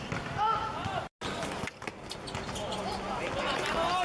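A football being kicked on an outdoor hard court, giving several sharp knocks, with players shouting over it. The sound drops out completely for a moment about a third of the way in.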